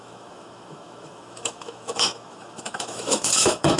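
Handling noise from a plastic water bottle and rubber bands: a quiet start, then a few sharp clicks, and a denser run of clicks and rustles near the end.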